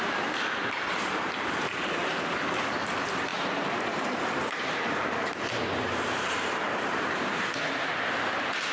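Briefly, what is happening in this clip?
Ice hockey skates scraping and hissing steadily across the ice, with a few sharp clacks of sticks and puck now and then.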